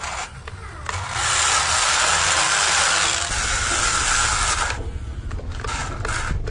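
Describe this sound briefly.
Homemade RC off-road car driving over dirt and gravel: a whine from its small motors and gearbox that rises and falls, with tyres scraping and crunching over the ground, coming and going in bursts.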